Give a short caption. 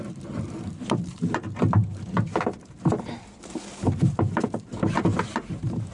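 Irregular clicks, knocks and scrapes of a propane hose's metal fitting being pushed up through a rough drilled hole in a van's floor.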